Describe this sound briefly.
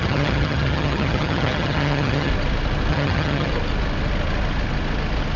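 Heavy vehicle engine running steadily: a constant low rumble that neither rises nor falls.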